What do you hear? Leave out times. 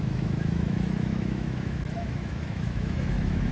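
Steady low rumbling noise of typhoon wind buffeting the microphone over flowing floodwater.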